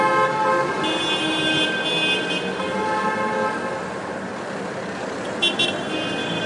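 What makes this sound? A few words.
car horn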